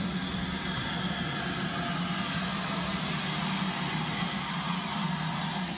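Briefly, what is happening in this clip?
GWR Hall class steam locomotive No. 5972 Olton Hall running slowly.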